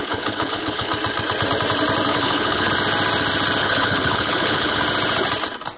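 1952 Singer 301-2 sewing machine, with a rebuilt motor, stitching through six layers of denim. It picks up speed to a fast, even needle beat, runs steadily, then stops about five seconds in.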